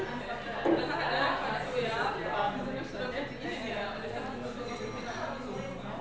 Im Café Lila in Regensburg. Innenaufnahme.